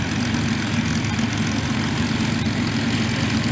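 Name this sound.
aircraft engine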